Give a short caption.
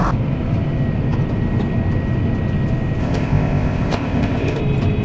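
Farm tractor engine running steadily as the tractor drives along.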